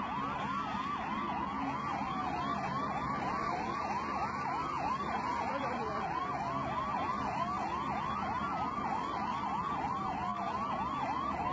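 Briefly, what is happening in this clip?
Emergency vehicle siren on a fast yelp.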